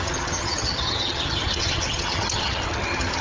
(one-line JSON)
{"title": "Purkyňova, Hodonín, Česko - Cat drinks watter", "date": "2020-04-18 12:31:00", "latitude": "48.86", "longitude": "17.14", "altitude": "175", "timezone": "Europe/Prague"}